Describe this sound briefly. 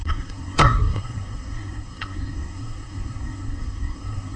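Steady drone of a high-wing turboprop airliner heard inside the cabin.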